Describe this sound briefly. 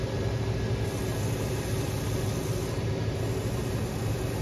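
Shoe finishing machine running steadily, its motor and spinning abrasive wheels humming, while a boot's sole edge is sanded against the wheels.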